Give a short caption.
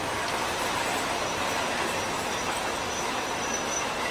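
Passenger train rolling slowly into a station: a steady rumble of wheels on rail.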